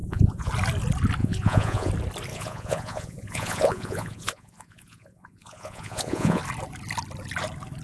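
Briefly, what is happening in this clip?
Pond water trickling and splashing lightly as a boy wades chest-deep.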